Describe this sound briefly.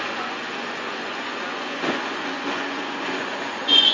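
Busy street traffic heard from a moving vehicle: steady engine and road noise with vehicle horns honking several times.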